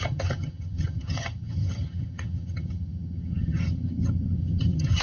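Paper insert sheets of a ring-bound personal-size organiser being turned over by hand: a string of short rustles and flicks, with one sharper click near the end.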